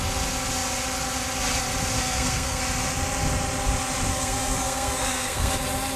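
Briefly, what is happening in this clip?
Steady hum of an RC VTOL aircraft's electric motors and propellers while it hovers, holding one pitch throughout, with wind buffeting the microphone.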